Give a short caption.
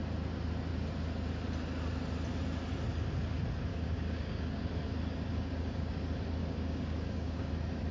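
Steady low rumble of running machinery, even throughout with no distinct events.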